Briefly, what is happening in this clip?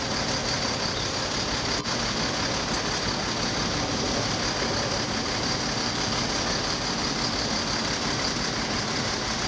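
Street traffic noise from cars and trucks queued and moving on a city street, among them a cement mixer truck.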